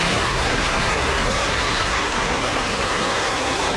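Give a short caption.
Creek water rushing over a rocky riffle, with the whine of a small RC jet boat's electric motor and jet drive coming and going in it.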